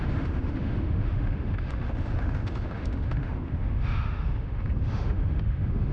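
Heavy wind buffeting on a GoPro's microphone as a mountain bike rolls fast down a gravel road, with the tyres crunching over the gravel and many small clicks and rattles from stones and the bike.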